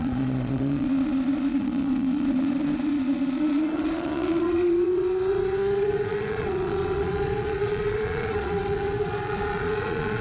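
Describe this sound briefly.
Yamaha R6 inline-four engine at high revs, heard onboard.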